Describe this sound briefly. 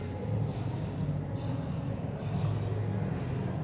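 Steady high-pitched chirring of crickets, dropping out for moments now and then, over a faint low hum.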